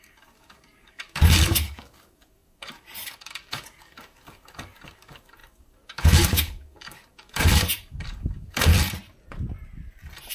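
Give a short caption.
Kayo pitbike's single-cylinder engine being kick-started.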